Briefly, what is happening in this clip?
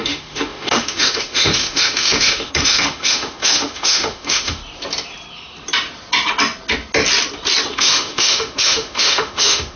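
Metal clanks and knocks as a brake caliper carrier bracket is handled and fitted onto the rear hub, with one heavier thump.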